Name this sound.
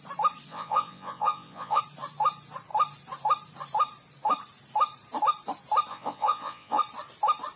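waterhen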